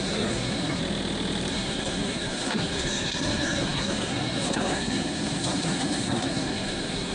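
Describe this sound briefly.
Backhoe loader's diesel engine running steadily as its arm digs and loads earth, with scattered sharp knocks and thuds from the bucket and soil striking the truck's steel body.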